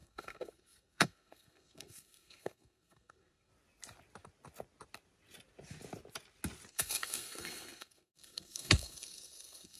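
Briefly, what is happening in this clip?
Hand hoe digging into clay soil: irregular dull strikes and thuds of the blade biting the earth, with soil crumbling and rustling between blows.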